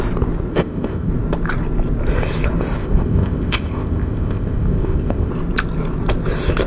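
Close-up chewing of a mouthful of spicy, chewy food, with scattered sharp wet mouth clicks and smacks.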